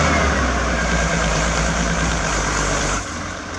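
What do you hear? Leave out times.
Agrifull 100DT tractor's diesel engine working hard under load as it pulls a five-shank subsoiler through the soil, its pitch shifting up and down.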